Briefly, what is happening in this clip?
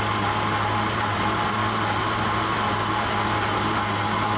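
Personal blender's motor running steadily at full speed, a loud, even whir with a constant low hum, as it purees a thick smoothie of frozen banana, oats, yogurt and milk.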